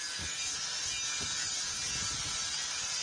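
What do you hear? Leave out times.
Handheld electric angle grinder with an abrasive disc grinding the rusty steel blade of a shovel down to bare metal.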